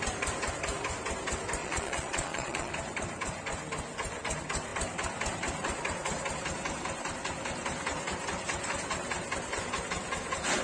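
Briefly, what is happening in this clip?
Single-cylinder diesel engine of a two-wheeled power tiller running as it hauls a trolley.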